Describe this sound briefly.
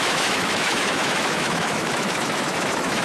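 Loud, steady cabin noise of a light aircraft in flight, heard from inside, with a thin steady whine running through it.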